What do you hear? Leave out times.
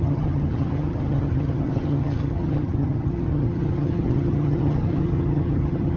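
Hyundai New Super Aerocity bus's D6HC H-engine, an inline-six diesel, running, heard from inside the passenger cabin.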